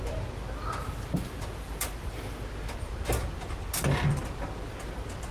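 Eggs cooking in a small nonstick frying pan: a faint, quiet sizzle with a few scattered ticks and pops, the loudest about three and a half seconds in.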